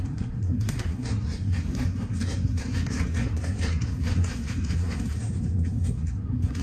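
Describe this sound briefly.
Rapid small clicks and ticks from a light bulb being screwed into a metal lamp socket, with fingernails tapping on the bulb and socket.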